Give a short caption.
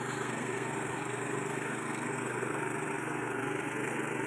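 ProQuip mini cultivator's engine running steadily under load, its tines churning dry, grassy soil. It grows steadily louder as the machine comes closer.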